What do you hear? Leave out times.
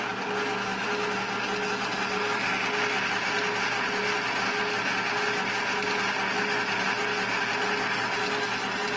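Taig milling head motor and spindle running an end mill through a power-fed facing cut across the top of a metal block, with the Atlas horizontal mill and its power feed running too: a steady machine whir with cutting noise.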